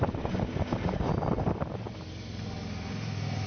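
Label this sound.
motorcycle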